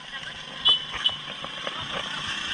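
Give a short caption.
Outdoor street ambience on a walkway: scattered footsteps, a steady rumble of traffic and faint voices of people walking nearby.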